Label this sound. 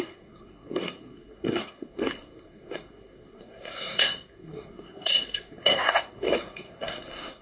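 chewing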